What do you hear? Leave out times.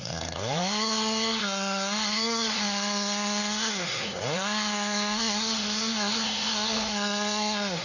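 Husqvarna 560XP two-stroke chainsaw cutting into a standing tree trunk. It runs in three long spells at full throttle, each broken by brief drops in revs, and settles back to idle between them.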